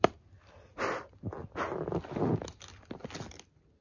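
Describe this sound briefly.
About seven sharp clicks as gloved hands handle the plug end of an electrical cord.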